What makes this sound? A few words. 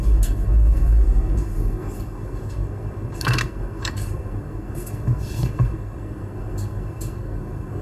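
tablet handling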